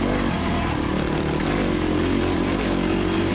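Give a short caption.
Yamaha WR450F's single-cylinder four-stroke engine running loud and close while riding a dirt track.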